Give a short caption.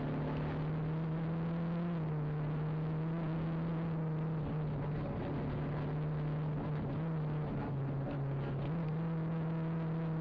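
Rally car engine driven hard, heard from inside the car, with its note dipping and climbing again and again through the stage.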